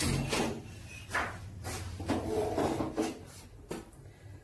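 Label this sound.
cooking pot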